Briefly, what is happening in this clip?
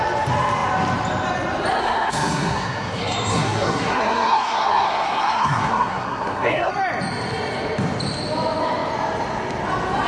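Indoor volleyball game in a large gym: players' voices calling and chattering, with thuds of the ball being hit and bounced, echoing off the hall.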